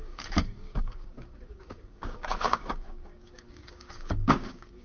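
Baseball card packs and their cardboard box being handled: scattered light clicks and taps with brief rustles of the foil pack wrappers.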